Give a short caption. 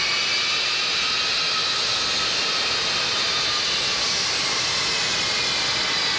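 Boeing C-17 Globemaster III's four Pratt & Whitney F117 turbofans while taxiing.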